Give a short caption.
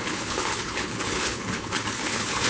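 Plastic snack bag full of cheese curls and broken dry ramen noodles being squeezed and worked by hand, a dense run of crinkling and crunching as the contents are crushed.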